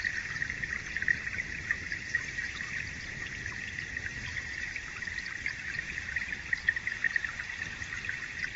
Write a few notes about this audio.
Hydrophone recording of the Rokytka river. The recording became a part of the sound installation "Stream" at the festival M3 - Art in Space in Prague, 2019